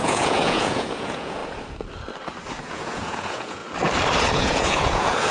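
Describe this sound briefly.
Skis hissing and scraping over packed snow through a series of turns.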